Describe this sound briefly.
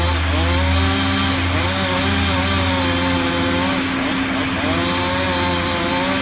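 Chainsaw cutting.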